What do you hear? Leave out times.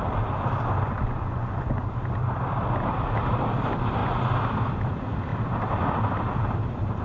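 Wind rushing over a handheld camera's microphone in paraglider flight: a steady, loud, low rumble of airflow.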